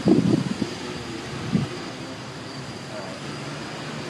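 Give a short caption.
Dodecacopter's twelve electric motors and propellers running steadily in flight, with a thin high whine and pitch shifting up and down as the throttle changes.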